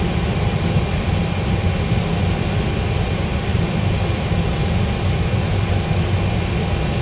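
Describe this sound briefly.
Steady low rumble and hiss of a parked airliner's running systems heard from inside the cockpit, with a faint steady high whine.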